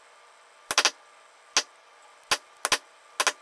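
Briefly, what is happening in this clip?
A mallet striking a metal leather stamping tool, pressing a border pattern into tooling leather. Sharp single strikes at an uneven pace.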